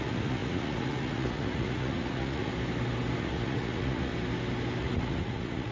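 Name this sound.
machinery hum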